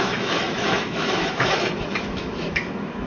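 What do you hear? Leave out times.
Changanae wood-foam venetian blinds being let down on their cords.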